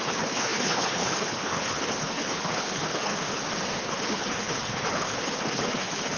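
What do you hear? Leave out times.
Shallow river rushing over boulders and small rapids: a steady, unbroken sound of running water.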